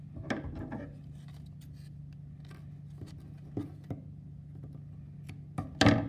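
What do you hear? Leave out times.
Small handling sounds from threading string through folded paper birds: scattered light rustles and clicks.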